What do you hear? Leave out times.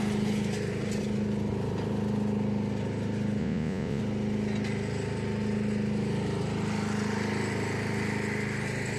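Engine of a hired garden wood chipper/shredder running steadily and loudly.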